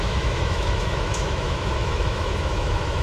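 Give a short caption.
Heavy rain pouring steadily onto a paved plaza and splashing into standing water, an even hiss with a low rumble underneath.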